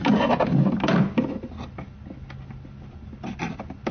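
Handling noise: a hand rubbing and scraping against the plywood compartment and its wiring, several short scrapes in the first second and a half, then quieter, with a few small knocks near the end.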